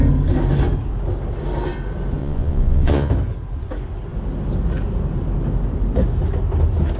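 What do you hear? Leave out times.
Steel log bunk parts being handled on a flatbed trailer's deck.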